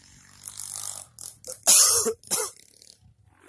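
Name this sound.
dirt bike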